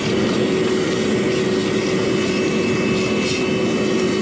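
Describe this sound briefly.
Compressed-air blow gun fired in a quick series of short blasts, blowing debris off a truck engine.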